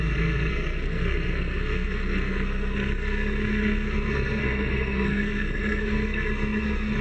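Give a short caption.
Minibike's small engine running at a steady cruising speed.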